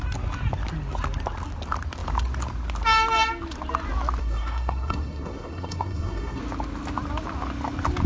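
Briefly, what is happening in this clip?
Car driving on a rough road, with a steady low rumble and scattered knocks and rattles.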